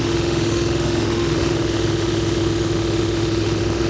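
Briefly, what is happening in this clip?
A Club Car utility cart's modified internal combustion engine running on hydrogen, a steady engine hum as the cart drives.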